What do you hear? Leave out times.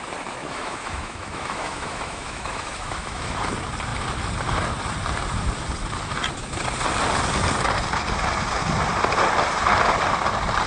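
Skis sliding and carving over groomed snow, with wind rushing on the microphone; the rush grows steadily louder as speed builds, with a few light clicks along the way.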